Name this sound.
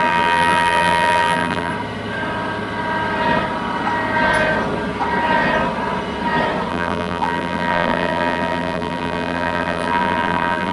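tractor engine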